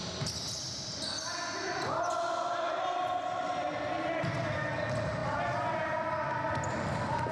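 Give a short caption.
Basketball game in a large gym: the ball bouncing on the hardwood floor during play, with players' shouted calls, echoing in the hall.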